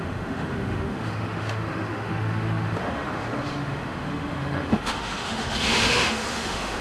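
Curbside traffic noise, with a car engine running steadily. There is a sharp click about four and a half seconds in and a short hiss about a second later.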